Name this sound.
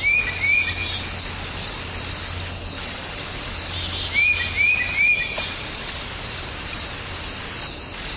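bird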